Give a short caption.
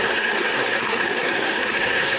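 Singer 99K electric sewing machine running as it stitches through fabric, the motor whirring under the needle mechanism's rapid clatter.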